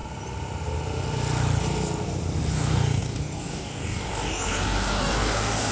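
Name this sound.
road traffic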